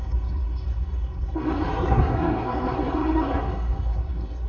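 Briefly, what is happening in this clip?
CSX diesel freight locomotive's air horn sounding a series of long and short blasts, starting with long, long, short, long, the grade-crossing signal. Under it the locomotives' low engine rumble grows louder as the train approaches.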